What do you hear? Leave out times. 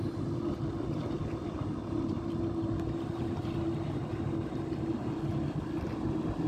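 Motorboat engines running steadily, a few engine tones shifting in pitch, over wind on the microphone and the wash of water.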